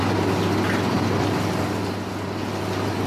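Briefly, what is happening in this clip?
Steady low hum of bakery machinery.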